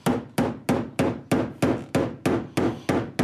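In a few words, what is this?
hammer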